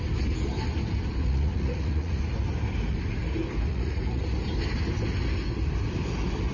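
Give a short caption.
Mixed freight cars of a long manifest train rolling past a grade crossing: a continuous low rumble and rattle of steel wheels on the rails.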